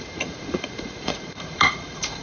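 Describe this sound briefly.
Close-miked biting and chewing of a hard, crumbly dark grey block, with many small crunches and crackles.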